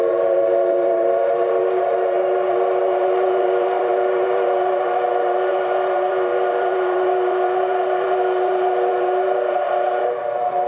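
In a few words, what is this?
steam whistle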